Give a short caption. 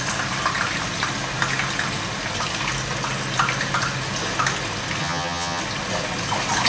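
Pot of jollof rice simmering and bubbling softly on the hob over a steady low hum.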